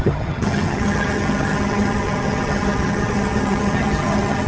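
A steady mechanical hum made of several even tones over a low rumble, starting abruptly about half a second in after a quieter moment with a single click.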